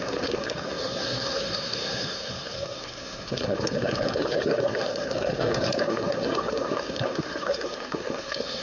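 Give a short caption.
Underwater sound of a scuba diver breathing through a regulator: a short hiss on each inhale.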